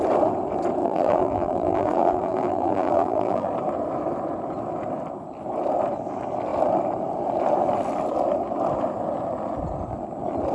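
Budget skateboard with plastic trucks rolling over asphalt: a steady, loud rumble of the wheels on the pavement, dipping briefly about five seconds in.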